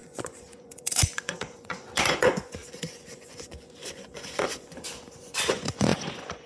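Handling noises at a tabletop: a few sharp knocks and short rustling scrapes spaced a second or so apart, over a faint steady hum.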